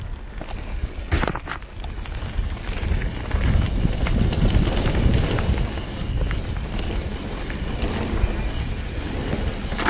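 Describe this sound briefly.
Mountain bike descending a dirt and gravel trail at speed: steady wind rumble on the microphone and tyre noise over the ground, with several sharp knocks as the bike hits bumps.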